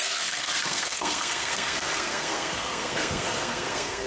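Hot mustard oil sizzling as boiled split-pea dal is poured into the tempering. The loud sizzle dies down within the first second to a softer, steady hiss, with one light knock a little over a second in.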